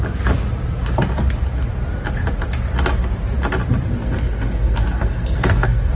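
Screwdriver turning a screw into the plastic side-mirror housing of a Subaru WRX: scattered light clicks and ticks at irregular times over a low background hum.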